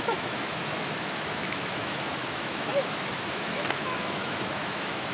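Steady rush of flowing water from a nearby stream, with a brief faint click about three and a half seconds in.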